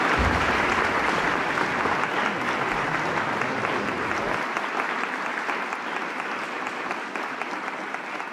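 Audience applause, a steady round of clapping that slowly dies down.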